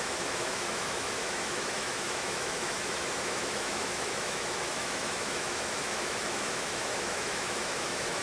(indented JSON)
{
  "title": "Mt Tamalpais drainpipe, Marin CA",
  "description": "white noise of creek sounds recorded in a large drain pipe",
  "latitude": "37.91",
  "longitude": "-122.58",
  "altitude": "210",
  "timezone": "Europe/Tallinn"
}